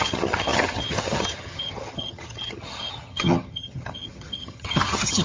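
Hospital patient monitor beeping fast and steadily at one high pitch, about two and a half beeps a second, over clattering and rustling of equipment being handled.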